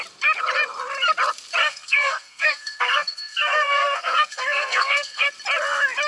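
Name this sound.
beagle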